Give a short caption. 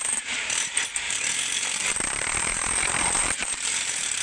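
Corded electric jackhammer hammering into rock, running in long stretches with a few brief pauses.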